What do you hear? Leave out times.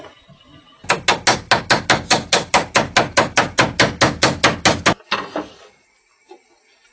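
Hammer blows on wood.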